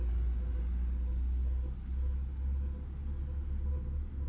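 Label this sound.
street traffic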